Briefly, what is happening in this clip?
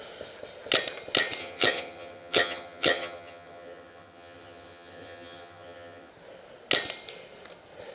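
Running footsteps crunching through dry leaves and pine needles.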